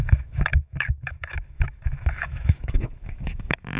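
Handling noise of a GoPro camera being grabbed and repositioned on a kayak: a quick run of irregular knocks, taps and scrapes against the hull and fittings, over a low rumble.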